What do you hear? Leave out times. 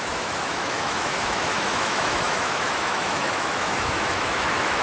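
Wind blowing through a field of tall grass, a steady rushing hiss that swells and eases in slow gusts.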